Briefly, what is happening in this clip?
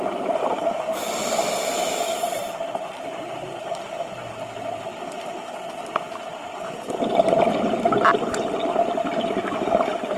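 Scuba diver breathing through a regulator underwater.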